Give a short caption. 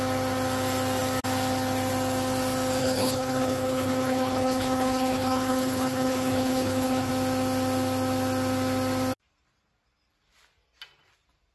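Spindle moulder running with a steady, even machine hum.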